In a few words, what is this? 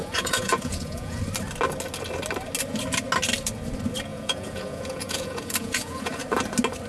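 bandsaw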